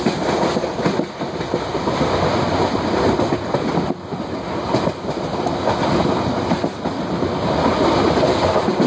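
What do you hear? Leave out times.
Indian Railways passenger coach of the Darshan Express running along the track: a steady rumble with the rattle and clatter of wheels over the rails, heard from on board.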